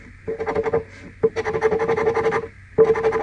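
A large coin scraping the latex coating off an instant lottery scratch ticket, in several short bouts of rapid scratching with brief pauses between.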